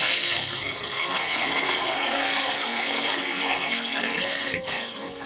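Coconut worms deep-frying in hot oil in a metal wok, a steady sizzle, with a single short knock about five seconds in.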